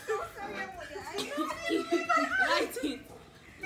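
Several women's voices talking over one another and laughing, with a lull about three seconds in.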